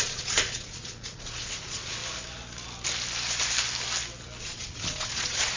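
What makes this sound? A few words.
plastic wrap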